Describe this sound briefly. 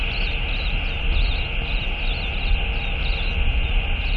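Open-air ambience from a fixed outdoor microphone: a fluctuating low rumble of wind on the microphone under a steady high chirring, with many short, faint chirps flickering above it.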